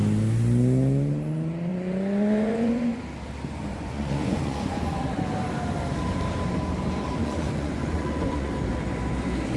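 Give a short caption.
City street traffic beside a tram line: a steady rumble of cars and trams.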